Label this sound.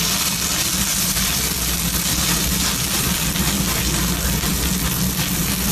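frying batter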